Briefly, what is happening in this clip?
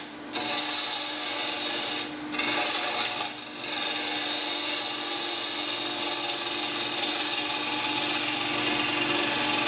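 A gouge cutting into a spinning cross-grain wood blank on a Robust Scout wood lathe: a loud, steady shearing hiss as shavings peel off while a bead is shaped.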